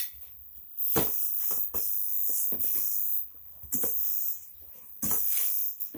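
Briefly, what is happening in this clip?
Hands kneading crumbly whole-wheat flour and jaggery dough in a stainless steel bowl: stretches of gritty rubbing and scraping against the metal, with a few sharp knocks on the bowl.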